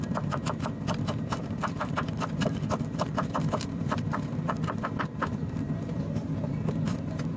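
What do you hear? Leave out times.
Kitchen knife chopping carrots on a foil-covered wooden chopping board.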